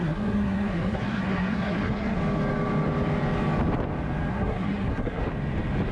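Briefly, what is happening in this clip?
A motor running steadily at a constant pace, loud and close, with wind on the microphone.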